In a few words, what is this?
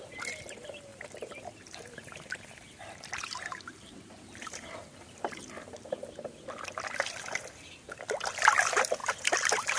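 water splashing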